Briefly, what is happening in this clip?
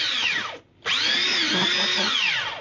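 Electric rotary drum grater's motor running with a steady whine while carrots are shredded through its drum.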